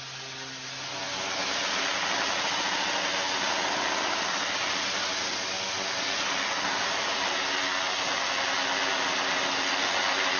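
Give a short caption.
High-pressure water jet hissing as a pressure-washer lance blasts marine growth off a ship's hull, over the steady hum of the washer's engine-driven pump.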